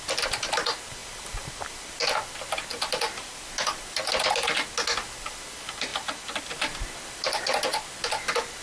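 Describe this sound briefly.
Typing on a computer keyboard: short bursts of rapid keystrokes separated by pauses.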